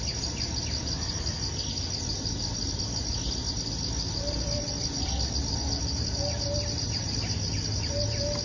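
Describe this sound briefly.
Cicadas singing: a steady high-pitched buzz with a fast pulsing trill beneath it.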